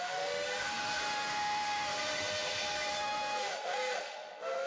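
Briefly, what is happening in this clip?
Steam whistle of Shay geared locomotive No. 6 blowing a long blast, several notes sounding together.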